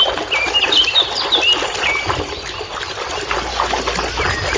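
Water splashing and sloshing in a plastic tub as a toy elephant is scrubbed by hand under the water. Birds chirp in the background, most busily in the first two seconds.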